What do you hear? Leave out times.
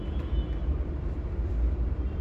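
Steady low rumble of room background noise.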